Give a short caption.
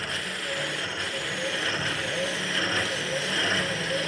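Annular cutter in a milling machine spindle cutting through hardened abrasion-resistant steel plate: a steady metal-cutting whine and ringing over the machine's hum.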